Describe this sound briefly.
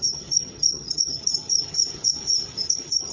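Male fighting crickets chirping loudly in rapid pulsed runs.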